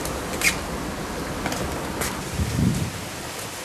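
Steady background hiss with a few faint, brief swishes and scuffs from two people moving through a sparring drill on a stone patio, and one soft low thump a little before the end.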